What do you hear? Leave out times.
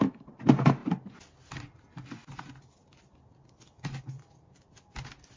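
Clear plastic refrigerator storage bins being handled: a string of irregular taps, knocks and thunks as fruit is set into them and the bins and their lids are moved about on a wooden countertop.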